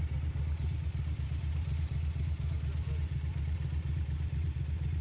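Motorcycle being ridden at a steady speed: the engine and the wind make a steady low rumble.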